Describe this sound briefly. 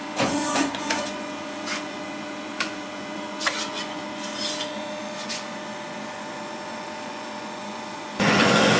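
Metal-spinning lathes running, a steady machine hum with several whining tones and a slowly rising whine.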